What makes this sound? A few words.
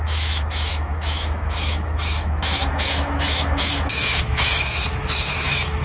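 spray can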